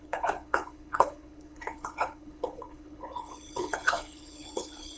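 Kitchen utensils being handled: about a dozen light, irregular clicks and knocks, with a faint hiss over the last two seconds.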